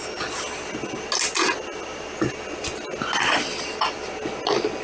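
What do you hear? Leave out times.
Trading cards being handled and set into clear plastic card stands: faint scattered clicks, taps and light rustles.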